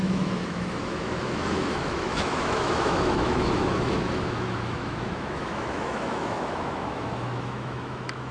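Kawasaki Zephyr 1100's air-cooled inline-four engine idling through a MID-KNIGHT 'Monaka' aftermarket silencer, a steady low exhaust note that swells a little around two and a half to four and a half seconds in.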